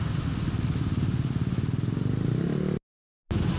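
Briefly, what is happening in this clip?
Steady road traffic of cars and motorcycles passing on a wet road, a continuous rumble of engines with tyre noise from the wet surface.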